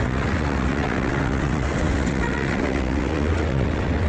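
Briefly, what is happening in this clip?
Steady road traffic: cars, a motorbike and a small truck passing, a continuous low rumble of engines and tyre noise.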